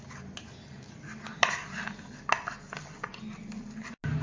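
Bare hand mashing boiled potatoes with spices and chopped herbs in a plastic bowl: soft squishing with a few light clicks and knocks against the bowl.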